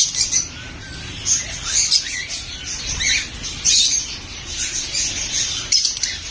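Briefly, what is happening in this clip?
Masked lovebirds chattering: a constant stream of rapid, high-pitched chirps and squeaks.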